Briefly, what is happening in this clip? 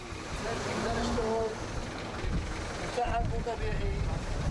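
Several men talking indistinctly in short bursts over a steady low rumble.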